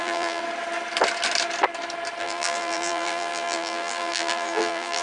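A handful of short, sharp plastic clicks and taps, the loudest about two seconds in, as a TV's clip-fastened plastic back cover is handled and pried with a screwdriver, over a faint steady hum.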